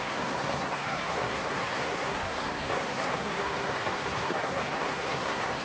頂草南, 埔里鎮桃米里, Taiwan - In the middle of the river
Bird sounds, In the middle of the river, Sound of water
Zoom H2n MS+XY
Nantou County, Taiwan